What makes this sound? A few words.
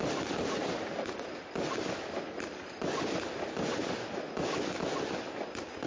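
firework battery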